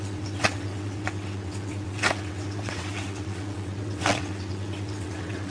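Soft crackles and rustles of a homemade foam squishy being squeezed and pressed by hand, with three sharper crackles spread through it, over a steady low hum.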